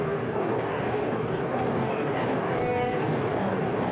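Steady running noise of a bus at close range in a bus terminal, with faint voices in the background.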